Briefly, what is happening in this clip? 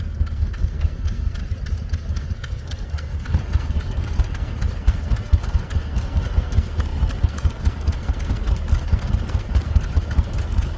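Vintage stationary engine running with a steady, regular beat.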